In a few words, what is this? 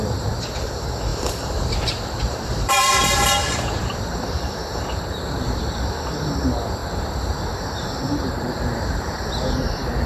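horn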